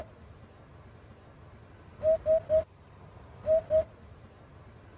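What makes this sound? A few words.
hoopoe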